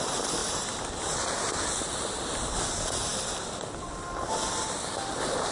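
Dry weeds and brush swishing and scraping against clothing and the camera as someone pushes through a thick stand of dead vegetation on foot. The rustling comes in uneven surges, roughly once a second or so.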